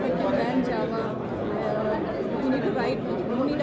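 A woman talking over the steady chatter of a crowd in a large hall.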